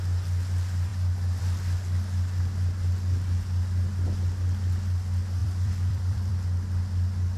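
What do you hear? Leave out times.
The Columbia Gorge Sternwheeler's stern paddlewheel churning the river close ahead.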